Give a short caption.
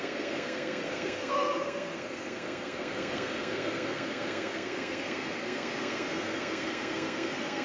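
Block-ice plant machinery running.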